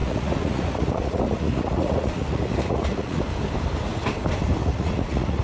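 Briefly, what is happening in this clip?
Passenger train running on the line, heard from inside a carriage with open windows: a steady rumble of wheels on the rails.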